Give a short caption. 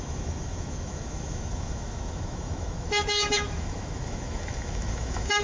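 Car horn honking in city traffic.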